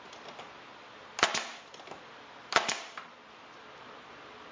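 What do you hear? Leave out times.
Pneumatic nail gun firing nails into pine frame trim.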